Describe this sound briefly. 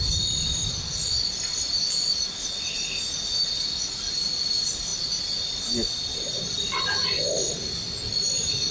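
Chorus of tropical forest crickets and other insects.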